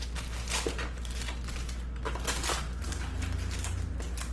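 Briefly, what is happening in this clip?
Plastic wrap and foil trading-card pack wrappers crinkling and tearing as Bowman University Chrome packs are ripped open, in many short sharp crackles over a steady low hum.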